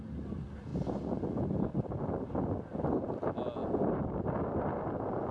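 Busy city street sound: traffic and wind buffeting the microphone, with indistinct voices mixed in.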